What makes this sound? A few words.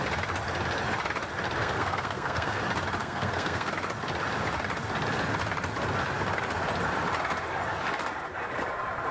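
steam train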